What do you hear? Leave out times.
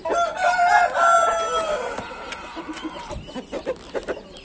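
Índio roosters crowing.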